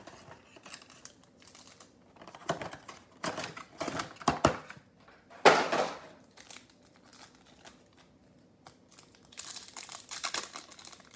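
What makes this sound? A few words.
card packs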